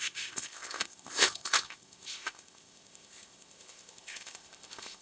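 The fan of an EVGA 850 BQ ATX power supply clicking once every revolution, a rapid even ticking that grows louder in the second half, with a few louder knocks in the first couple of seconds. The click comes from an injection-moulding burr on the fan catching on the motor's stator.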